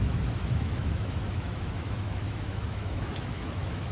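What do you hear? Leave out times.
Heavy rain pouring steadily.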